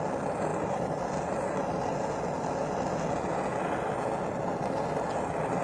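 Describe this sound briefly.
Gas blowtorch flame burning steadily with an even roar, played onto a copper cone to melt out the lead former beneath it.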